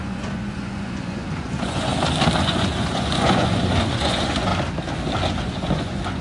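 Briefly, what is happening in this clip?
Kobelco hydraulic excavator's diesel engine running under load as it shoves a steel sand-dredger barge across gravel.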